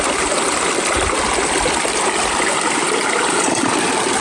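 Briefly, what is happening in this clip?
Small rocky stream running and trickling steadily.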